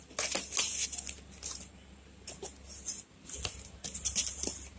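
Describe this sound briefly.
Stiff paper and card handled by hand: irregular rustles and crinkles as folded paper flaps are pulled open and card panels are flipped.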